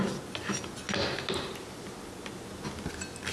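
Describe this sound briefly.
Crinkling and crackling of a plastic blister pack being cut open with scissors and handled.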